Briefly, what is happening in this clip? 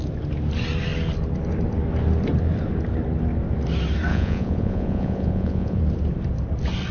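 Spinning reel being cranked steadily.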